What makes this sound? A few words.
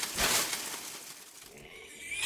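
pig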